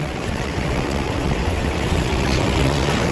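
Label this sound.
ocean waves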